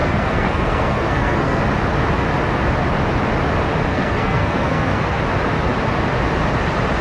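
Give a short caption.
Steady rumble of distant engines and machinery.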